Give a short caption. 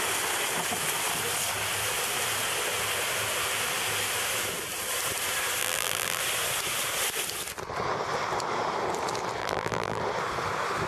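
Water rushing and a rider's body sliding through an enclosed body water slide tube, a loud steady rush.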